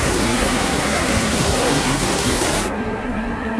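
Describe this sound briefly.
Steady wind noise, a rushing hiss.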